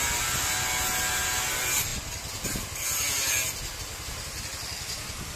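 Angle grinder cutting steel rebar: a steady motor whine with grinding hiss, which thins and eases about two seconds in.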